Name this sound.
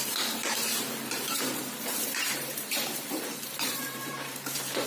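stir-frying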